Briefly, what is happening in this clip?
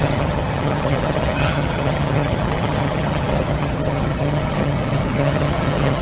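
Semi truck engine running and tyres rolling on a snow-covered road, heard from inside the cab as a steady drone.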